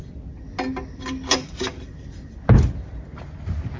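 Metal clinks and knocks as removed motorcycle exhaust pipes are handled, with a heavy thump right at the start and a louder one a little past halfway.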